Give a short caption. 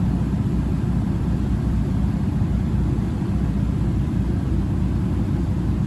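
Steady drone of a Grumman Goose flying boat's engines and propellers, heard from inside the cockpit at approach power while descending to a runway.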